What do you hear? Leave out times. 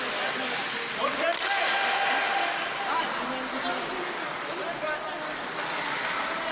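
Ice hockey play: a few loud slams of hits against the rink boards, over voices shouting and talking on and around the ice.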